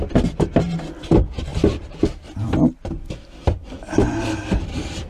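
Wooden shelf board knocking and scraping against the sides of an under-sink cabinet as it is tilted and worked into place: a run of irregular knocks, with one sharper knock about one and a half seconds in.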